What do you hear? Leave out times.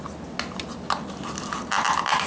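Handling of a drink can's plastic capsule cap and its prize packaging: a few sharp plastic clicks.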